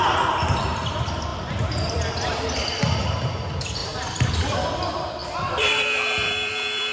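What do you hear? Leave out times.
Indoor basketball game echoing in a large gym: a ball bouncing on the hardwood, players' feet on the court, and indistinct voices calling out.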